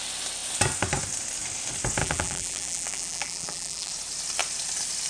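Beef smash-burger patty sizzling in smoking-hot oil in a stainless steel frying pan, the oil spitting and splattering. A few sharp knocks come about one and two seconds in.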